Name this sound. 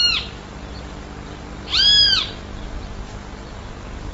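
animal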